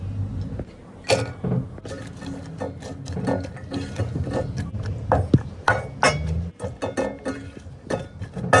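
A utensil clinking and scraping against a stainless steel pot as diced onion is stirred in it: a run of sharp knocks, some with a short metallic ring, the loudest about five and a half seconds in and near the end.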